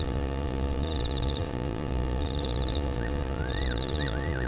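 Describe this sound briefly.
Night chorus at a bushveld waterhole.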